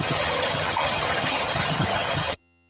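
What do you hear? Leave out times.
Background noise at a street food stall, an even hiss with scattered light clicks and knocks.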